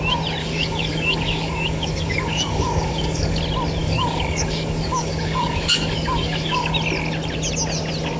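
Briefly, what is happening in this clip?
Many wild birds chirping and calling together in African bushveld.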